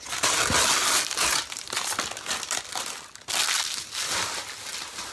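Packaging wrapped around a styrofoam box crinkling and tearing as it is pulled open by hand, in irregular bursts with short pauses.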